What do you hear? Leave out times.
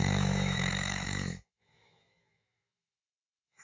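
A person snoring in a steady rhythm.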